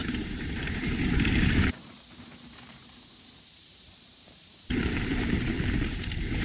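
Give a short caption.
Mountain bike riding fast down a dirt trail, heard from the rider's point-of-view camera: a steady rush of wind and tyre noise with clattering from the bike over the rough ground, under a constant high hiss.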